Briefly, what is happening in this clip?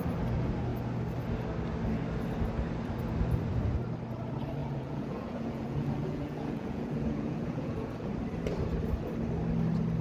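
Shopping-mall ambience: a steady hubbub of shoppers walking through a large hall.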